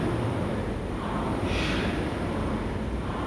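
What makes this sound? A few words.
rowing machine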